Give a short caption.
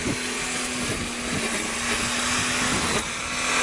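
A steady engine hum.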